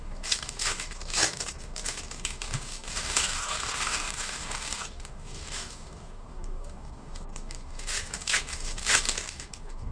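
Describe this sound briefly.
Trading card pack wrappers crinkling and tearing as packs are handled and opened.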